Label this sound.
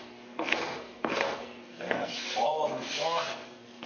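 paint scraper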